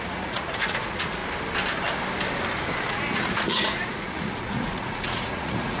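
Busy street-market background of traffic and voices, with sharp clicks and taps of metal tongs picking fried dough pieces and dropping them into a paper bag.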